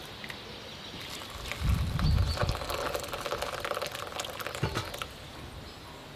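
Water poured from a kettle into a small ceramic bowl of almonds, splashing and crackling for about four seconds with a couple of low knocks. It stops about five seconds in.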